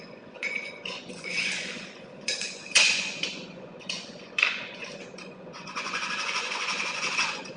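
Aluminium square-tube pieces clinking, knocking and scraping as they are handled and set out on a concrete floor. About five and a half seconds in, a hacksaw starts cutting an aluminium tube with a steady high-pitched rasp, which breaks off briefly near the end.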